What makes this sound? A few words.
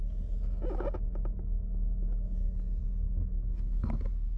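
truck engine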